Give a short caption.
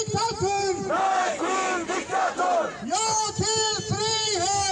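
A crowd of demonstrators chanting slogans.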